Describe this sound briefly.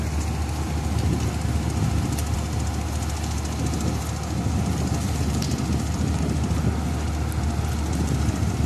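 Marine diesel engines running, a steady low drone and rumble.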